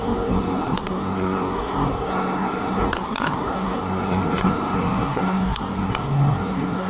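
Steady low machine hum with a few short, sharp clicks scattered over it.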